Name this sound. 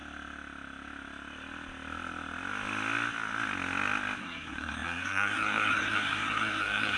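ATV engine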